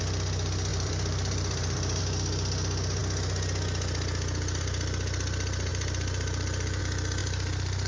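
Skid steer loader's engine running at a steady, unchanging speed, a constant low drone.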